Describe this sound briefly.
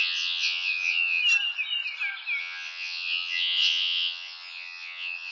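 A dense chorus of small songbirds chirping and twittering, many quick high calls overlapping without a break, over a faint steady hiss.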